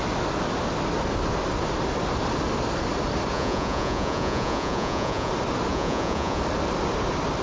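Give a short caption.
Steady rush of river water pouring over a weir, an even noise that does not let up.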